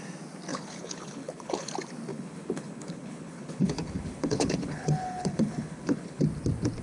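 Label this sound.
fish flapping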